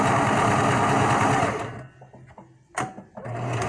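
Electric sewing machine stitching through shirt fabric at a fast, even pace, stopping about two seconds in, then starting again for a short run near the end.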